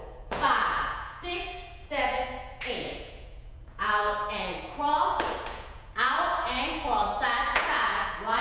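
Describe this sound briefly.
A woman's voice speaking in short phrases, with several sharp taps and thumps of shoes stepping and stomping on a hard studio floor.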